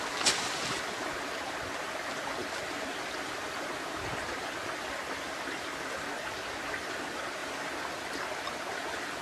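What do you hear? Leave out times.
Steady outdoor rushing noise, like running water or wind in the trees, fills most of the stretch.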